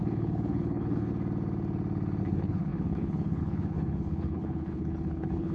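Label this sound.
boat engine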